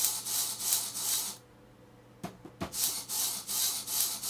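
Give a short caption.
Homemade rotary-switch coil driver running.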